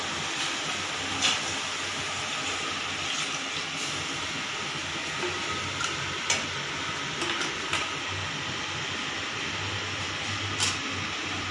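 Steady hissing noise, with a few light metallic clicks of a metal spatula against an aluminium pressure cooker as the food is stirred.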